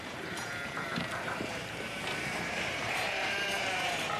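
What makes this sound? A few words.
sheep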